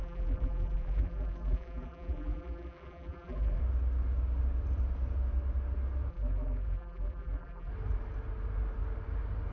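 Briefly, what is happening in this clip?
A 1993 Mercedes-Benz W124 220CE coupe being driven, its 2.2-litre four-cylinder engine running under a steady low road rumble.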